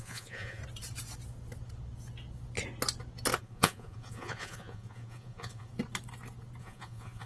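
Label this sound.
screwdriver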